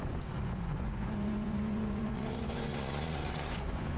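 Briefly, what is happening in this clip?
Nissan Cefiro's swapped 2JZ-GTE turbocharged straight-six accelerating hard, heard from inside the cabin.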